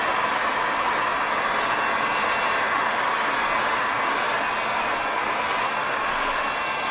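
Electric heat gun running steadily, its fan blowing a constant whoosh of hot air with a faint steady whine, as it is moved over wood-burning paste on denim.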